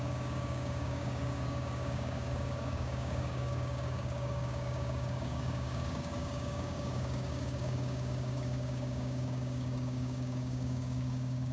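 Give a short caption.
Massey Ferguson 385's four-cylinder tractor engine running steadily under load, driving a wheat straw chopper through its PTO shaft. A constant low drone with a steady whine over it.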